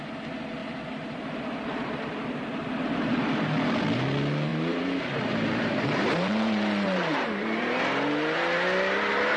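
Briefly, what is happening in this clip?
Lamborghini Miura's V12 engine revving, its pitch swinging up and down in quick arcs.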